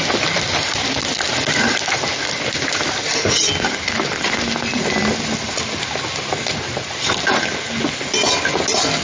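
Small prawns sizzling in hot mustard oil in a steel karahi while a metal spatula scrapes them out and onto a steel plate, with repeated sharp clinks and scrapes of metal on metal over the steady sizzle.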